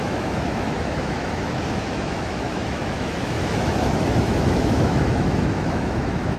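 Ocean surf breaking and washing up the beach as a steady rush, with wind on the microphone; it swells a little about three and a half seconds in and cuts out abruptly near the end.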